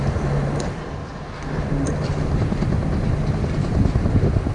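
Diesel truck engine running as the truck drives slowly away, under heavy wind buffeting on the microphone. The rumble eases briefly about a second in.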